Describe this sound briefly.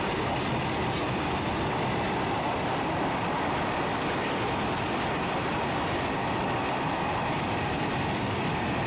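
Empty open-top freight wagons rolling past at speed: a steady, loud rumble and rattle of steel wheels on rail, with scattered sharp knocks.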